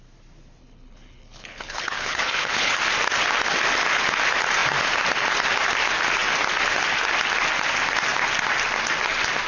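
Audience applause: a short hush, then dense clapping breaks out about one and a half seconds in and keeps up, easing slightly near the end.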